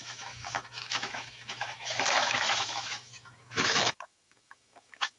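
Irregular crackling and rustling over a low steady hum; both cut off abruptly about three and a half seconds in, and a few faint clicks follow.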